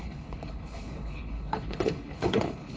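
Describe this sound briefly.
Light clinks and knocks from small containers being handled.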